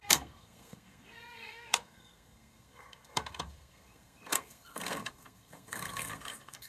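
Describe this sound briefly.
Goats bleating a couple of times, among several sharp knocks.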